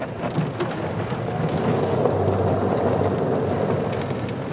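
Vehicle driving on a rough dirt road: a steady rumble of tyres and engine with scattered small rattles.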